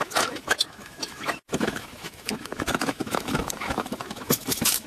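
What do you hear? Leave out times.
Thin aluminium drink-can sheet being snipped with scissors, creased and handled: irregular sharp clicks and crinkling.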